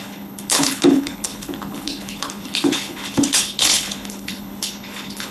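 Crinkly wrapping on an LOL Surprise toy ball being peeled and torn off by hand, a rapid run of short crackling and rustling bursts.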